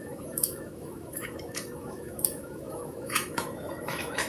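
Scattered light clicks and taps, about eight over a few seconds, from a mini hot glue gun and small painted dollhouse furniture pieces being handled during gluing.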